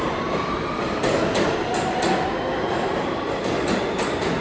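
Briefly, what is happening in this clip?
New York City Subway R160 train accelerating out of the station. The electric propulsion whine holds a steady tone.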